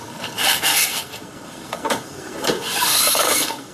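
Cordless power tool with a 12 mm deep socket spinning out intake manifold bolts. A few short bursts and clicks come first, then a motor whine rises in pitch and holds for under a second near the end.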